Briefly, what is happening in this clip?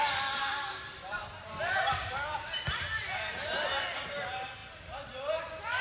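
Volleyball rally on a hardwood gym court.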